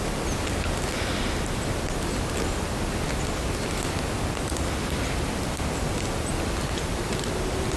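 Dry sinew fibres being handled and picked at by hand on a sinew-wrapped bow piece: scattered small, irregular clicks and crackles over a steady hiss.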